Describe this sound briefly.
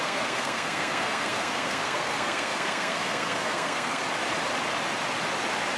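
Steady rushing hiss of a river flowing past snowy banks.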